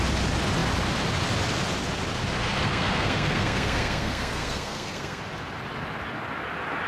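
Turbulent grey water surging and churning, a loud rushing noise with a deep rumble that fades away about four and a half seconds in.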